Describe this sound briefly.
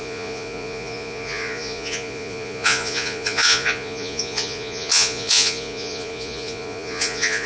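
Steel spoon tapping eggshells to crack eggs over a bowl: a handful of short, sharp taps, mostly in quick pairs.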